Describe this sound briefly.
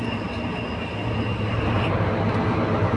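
Interior of a Mercedes-Benz O530K Citaro C2 city bus under way: diesel engine and ZF EcoLife automatic gearbox running.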